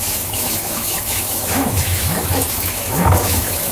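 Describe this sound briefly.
Kitchen sink tap running, its water splashing steadily onto raw beef in a stainless steel sink.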